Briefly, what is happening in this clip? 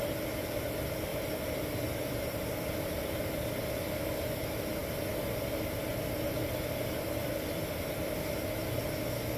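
Steady low drone of a spray booth's ventilation.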